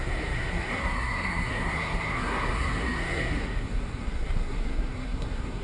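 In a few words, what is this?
drone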